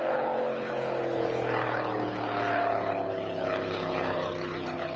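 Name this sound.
boat engine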